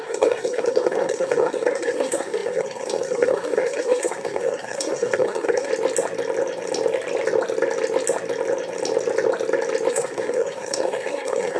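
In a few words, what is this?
coffee kettle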